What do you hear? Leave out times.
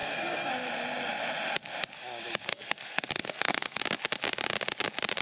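Miracle animal-themed firework fountain spraying with a steady hiss.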